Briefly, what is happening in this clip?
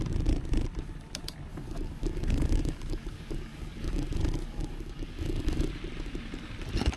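Mountain bike ridden over a dirt forest trail.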